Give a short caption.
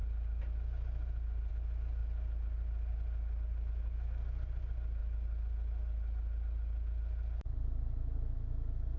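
Car engine idling steadily with a deep rumble.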